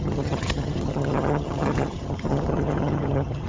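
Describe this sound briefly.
Ghost Riot mountain bike rolling fast down a dirt forest trail: tyre noise and wind buffeting the camera's microphone, with frequent rattles and knocks from the bike over bumps.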